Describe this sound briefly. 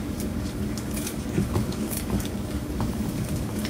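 Faux-leather moto jacket being put on and adjusted: faint scattered rustles and light clicks of its zippers and metal hardware, over a steady low hum.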